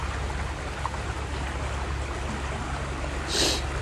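Creek water running steadily, with a brief hiss about three and a half seconds in.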